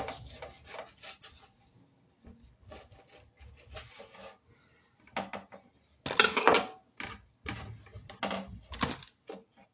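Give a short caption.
Serrated knife cutting around and scraping out the core of a beefsteak tomato on a plate: irregular scrapes, with clicks of the blade against the plate.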